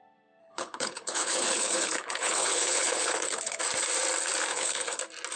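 Rough seam opal pieces clattering and clinking against one another as a hand stirs through a heaped pile of them. The clatter starts suddenly about half a second in and runs on densely, with a brief lull near the end.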